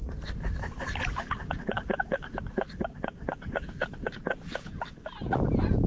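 A quick, irregular run of clicks and knocks over a low rumble, then a man's voice groaning in rising and falling pitch over louder rumble near the end.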